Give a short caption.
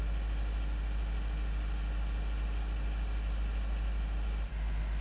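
Marine diesel engines running steadily during a tug-assisted unberthing of a container ship: a continuous drone with a deep rumble and a few steady tones.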